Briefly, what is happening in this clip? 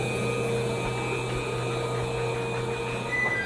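Jōmō Electric Railway electric train, a former Keio Inokashira Line car, standing with its doors open.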